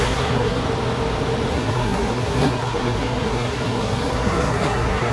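Steady low background hum with a faint steady tone that fades out near the end; no distinct clicks or bursts of gas are heard.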